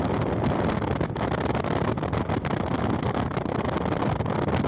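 A car driving at speed along a highway, with wind buffeting the microphone at the open side window over steady road and engine noise.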